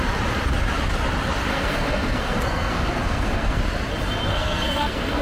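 Steady city traffic noise from cars and scooters in a busy square, mixed with indistinct voices of people talking.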